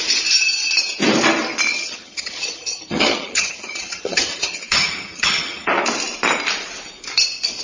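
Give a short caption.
Metal air filter parts (steel wire-mesh elements, spoked end plates and tin cups) clinking and knocking together as they are handled and fitted, a long irregular run of sharp metallic clinks and knocks.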